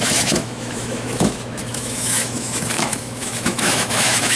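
Styrofoam packing blocks and a cardboard box rustling and scraping as they are handled and pulled away from a subwoofer, with one sharper knock about a second in.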